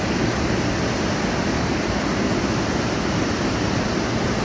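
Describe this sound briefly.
Steady rush of river water pouring over a low-head dam, an even roar with no breaks.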